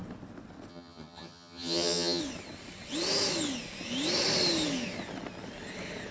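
90mm electric ducted fan of an FMS Super Scorpion RC jet, ticking over at first, then given three short throttle blips: each one a whine that rises and falls in pitch. Near the end the fan winds down with a steadily falling whine.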